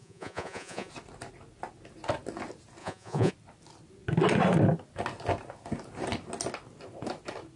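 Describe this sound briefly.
A makeup product being handled and opened close to the microphone: a run of small clicks, taps and crinkling.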